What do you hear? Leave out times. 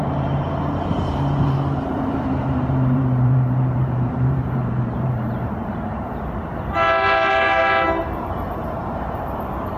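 Tri-Rail commuter train approaching.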